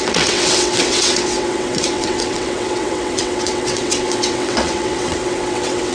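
Small dog's nails clicking and tapping on a wooden floor as it shifts about: scattered light ticks, the sharpest about half a second in and a quick run of small ticks about three and a half seconds in, over a steady low hum in the room.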